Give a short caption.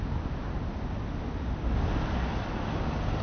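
City road traffic: a steady low rumble of cars.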